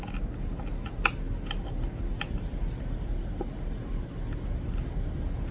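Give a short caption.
Head lice being crushed under a fingertip pressed into the cluster.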